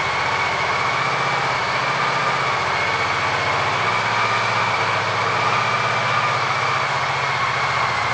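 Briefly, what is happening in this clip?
1996 Honda Pacific Coast's liquid-cooled V-twin idling steadily, its even running unchanged throughout.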